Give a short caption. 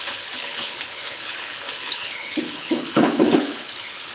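Sliced onions with crushed garlic and ginger sizzling steadily in hot oil in a non-stick kadai, frying towards light brown. A silicone spatula stirring them knocks and scrapes against the pan now and then.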